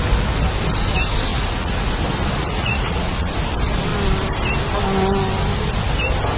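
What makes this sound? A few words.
insect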